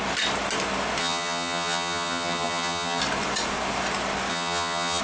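Sharp clicks and light taps of a metal hard-drive caddy and plastic laptop parts being handled, about six in all with the loudest near the start, over a steady low hum.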